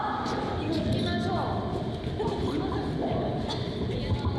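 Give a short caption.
Speech: young women talking in Korean.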